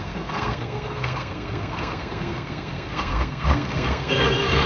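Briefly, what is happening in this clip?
City road traffic.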